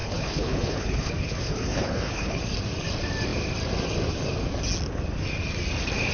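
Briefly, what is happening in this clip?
Wind rumbling on the microphone in open air.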